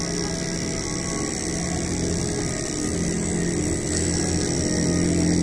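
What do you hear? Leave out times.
Homemade prison-style tattoo machine running as its needle works the skin.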